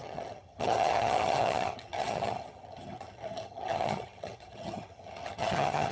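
Cardboard box flaps and plastic air-cushion packing rustling and crinkling as a shipping box is opened and unpacked by hand, in uneven bursts, the longest about half a second in.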